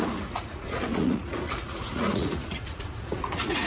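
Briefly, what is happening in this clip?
Cardboard box being handled: flaps opened and closed, cardboard scraping and sliding.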